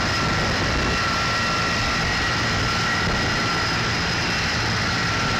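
Erickson S-64 Air-Crane heavy-lift helicopter running on the ground before take-off. Its twin turboshaft engines give a loud, steady whine at several pitches over a low rumble from the turning rotors.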